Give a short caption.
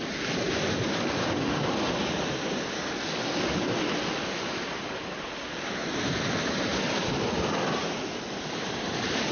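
Sea waves washing onto the shore.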